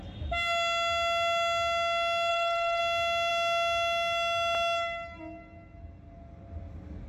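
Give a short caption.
Horn of a WAP-5 electric locomotive.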